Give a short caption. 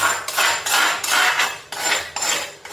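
A spatula clatters and scrapes against a cooking pot as ground spice paste is stir-fried.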